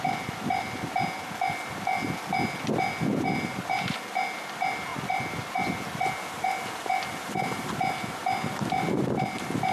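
Japanese railway level-crossing warning bell ringing steadily, about two and a half evenly spaced dings a second, signalling that a train is approaching. Irregular low rumbling sounds underneath, strongest near the end.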